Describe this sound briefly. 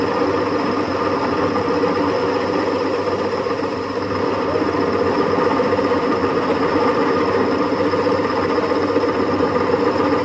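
Bench milling machine running steadily as a boring head bores out a half-inch steel crankshaft web in 20-thou cuts: an even motor and gear hum with several steady tones.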